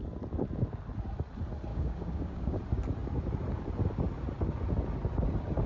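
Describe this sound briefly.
Wind buffeting the microphone from a moving vehicle, a dense irregular low rumble with gusts, growing gradually louder.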